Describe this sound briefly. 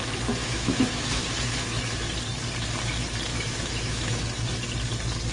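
Pre-minced garlic sizzling steadily in hot olive oil in a nonstick skillet, stirred with a spoon that scrapes and taps lightly against the pan a few times.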